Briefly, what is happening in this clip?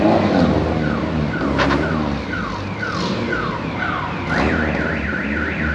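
Classic BMW 2002s with inline-four engines driving off one after another, their engine notes rising and falling over and over as they accelerate and shift gears.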